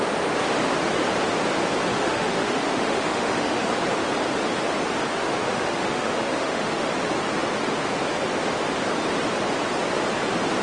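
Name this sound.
rushing noise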